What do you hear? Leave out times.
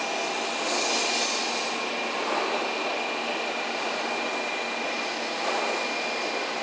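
16-car N700 series Shinkansen pulling out of the station past the platform, a continuous rush of running noise.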